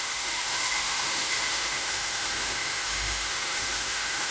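Mushrooms sizzling steadily in a kadai on the stove, an even hiss.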